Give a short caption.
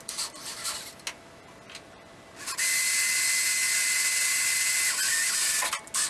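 DeWalt cordless drill drilling holes into the steel frame.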